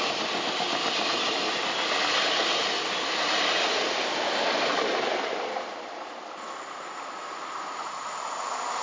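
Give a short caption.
A Z2N double-deck RER D electric train passes at speed without stopping.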